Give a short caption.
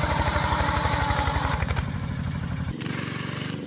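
A power tiller's 32-horsepower single-cylinder diesel engine running hard under load as the tiller pulls through deep mud, with a fast, even chugging.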